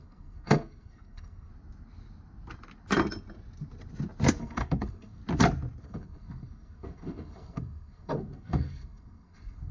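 Plastic push-pin clips and a plastic cowl panel being prised loose with a trim-removal tool: a handful of sharp clicks and knocks, loudest at about three-quarters of a second, three seconds, four and a half seconds and five and a half seconds in.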